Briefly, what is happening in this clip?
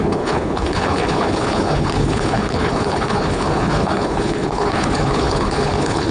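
Stick-welding arc from a Premier 160 inverter welder, a 2.6 mm electrode at 80 amps running a long bead on 3 mm steel plate.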